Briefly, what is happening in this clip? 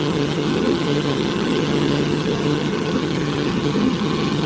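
Twin 250 hp outboard engines of a wooden speedboat running steadily at speed.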